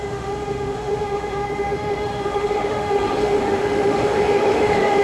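Six-car BART train approaching along the platform, its running noise growing steadily louder, with a steady two-tone whine.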